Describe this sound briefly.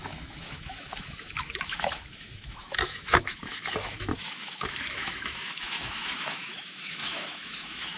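Shallow lake water splashing and sloshing as a foam-raft floating photo hide is pushed out from the shore, with small birds chirping. Later comes close sloshing of water with clicks and knocks against the raft and its camouflage netting.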